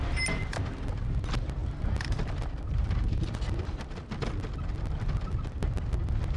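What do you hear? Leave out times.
Wind buffeting and road rumble picked up by a bicycle-mounted camera while riding, a steady low rumble with many small clicks and knocks.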